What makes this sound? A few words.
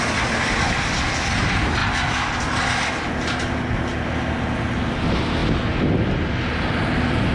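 engine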